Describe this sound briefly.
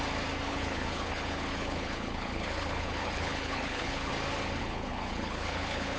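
A 1960s Gillig school bus engine idling steadily, heard from the driver's seat inside the cab.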